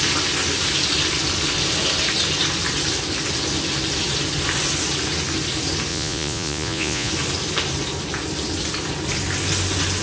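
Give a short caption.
Breaded chicken pieces frying in hot oil in a frying pan: a steady sizzling hiss that slowly quietens as the pieces are lifted out, with occasional clicks of a fork against the pan.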